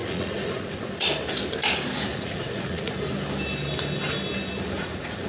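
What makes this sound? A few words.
spoon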